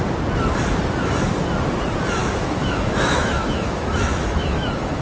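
Birds calling outdoors: harsh, caw-like calls several times, with many faint high chirps between them, over a steady low background noise.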